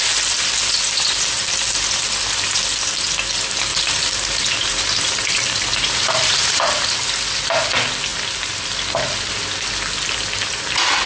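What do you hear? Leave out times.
Sliced bitter gourd hitting hot oil in a wok.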